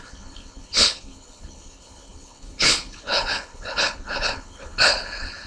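A person's sharp nasal breaths: two strong sniffs about two seconds apart, then a quick run of short breaths in and out, typical of the build-up to a sneeze.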